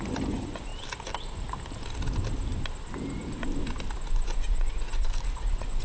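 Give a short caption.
A knife blade shaving and scraping a small piece of bamboo held in the hand.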